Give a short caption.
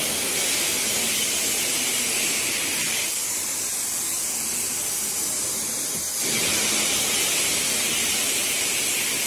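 Sapphire Scientific 870 truckmount carpet-cleaning wand drawn over carpet: steady vacuum suction rushing through the wand.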